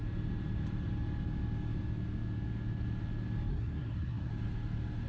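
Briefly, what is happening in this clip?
Jet airliner cabin noise during takeoff and initial climb: the engines at takeoff power and the airframe give a loud, steady rumble, with a faint steady whine above it.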